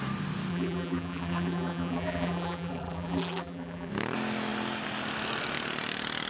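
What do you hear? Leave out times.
Several quad ATV engines running.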